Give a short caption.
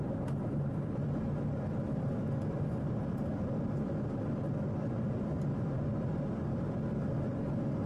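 Steady jet airliner cabin noise at cruise: a constant rush of airflow and engine drone, with a few faint steady hums running through it.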